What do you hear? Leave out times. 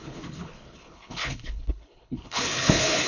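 Knocks and clicks of work on a chipboard cabinet.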